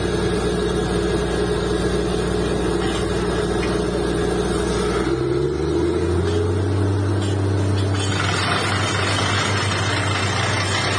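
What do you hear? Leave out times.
Truck-mounted borewell drilling rig running with its engine and air compressor droning steadily.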